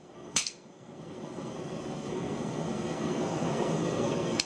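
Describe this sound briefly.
Hand hammer striking a red-hot bar of tough medium-high-carbon steel on an anvil, forging an ax eye drift. The blows come in short bursts of two to four, about thirteen in all.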